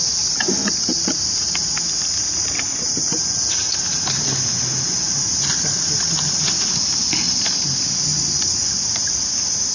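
A steady, high-pitched insect chorus, with faint scattered clicks and one sharp tick about three and a half seconds in.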